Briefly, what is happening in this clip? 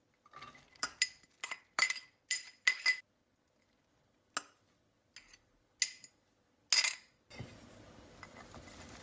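Metal spoon clinking and tapping against a ceramic bowl and a glass baking dish as chopped vegetables are scraped in.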